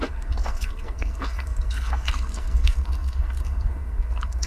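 Close-up eating sounds: noodles being chewed, with scattered small clicks and wet sounds as chopsticks stir and lift noodles in a metal pot, over a steady low hum.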